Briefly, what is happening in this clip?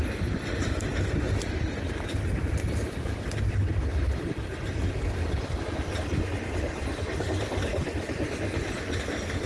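Loaded double-stack intermodal well cars of a long freight train rolling past.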